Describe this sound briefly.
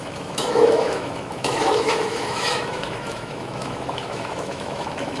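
Wooden spoon stirring thick chicken gravy in a metal pot, a wet, churning sound from the sauce being fried down until the oil separates. A few sharp knocks of the spoon against the pot.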